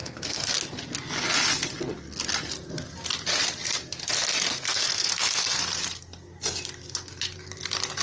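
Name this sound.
plastic packet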